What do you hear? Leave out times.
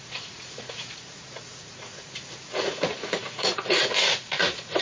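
Pliers clicking and snapping against the metal seat frame as the fasteners holding the old cover are worked loose.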